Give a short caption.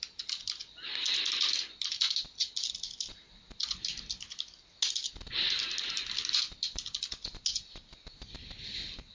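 Computer keyboard being typed on, with quick runs of keystrokes broken by short pauses.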